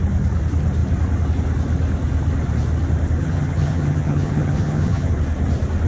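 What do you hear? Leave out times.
Outboard motor of a small boat running steadily under way as the boat picks up speed.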